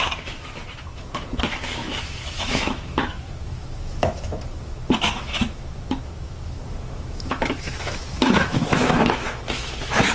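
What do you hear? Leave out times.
Dishes and cutlery clattering as they are handled in a kitchen.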